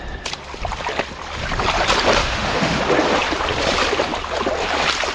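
Nurse shark thrashing in ankle-deep water at the shoreline, a choppy splashing that swells about one and a half seconds in and keeps going.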